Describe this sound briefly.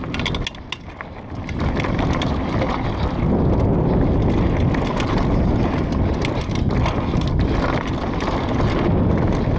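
Downhill mountain bike ridden fast over a rough dirt trail: wind buffets the microphone while the tyres rumble over dirt and stones and the bike rattles and knocks with many sharp clicks over the bumps.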